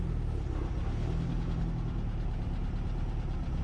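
A 1600cc air-cooled VW flat-four in a dune buggy runs at low revs as the buggy pulls away, with a brief swell in engine note at the start and a sharp click near the end. It has fresh spark plugs and corrected plug wires and is now firing on all four cylinders after a cylinder-1 misfire.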